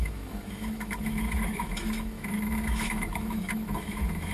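Steady rushing of wind and water aboard a sailboat at sea, with a low rumble of wind on the microphone and a few faint knocks.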